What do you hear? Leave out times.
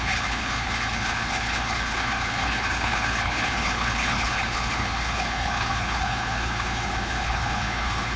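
An electric vacuum motor running steadily with a hum and whine.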